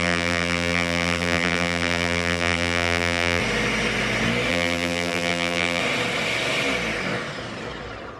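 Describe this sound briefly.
Ninja countertop blender running at full speed, its blades grinding dry-roasted peanuts into a crumbly meal for peanut butter.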